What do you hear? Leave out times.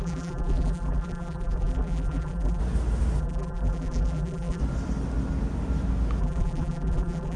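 BNSF diesel locomotive's engine running as it creeps forward through the yard.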